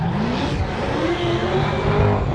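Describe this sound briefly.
A car drifting in circles: its engine revving, rising and falling in pitch several times, over the squeal of its spinning tyres.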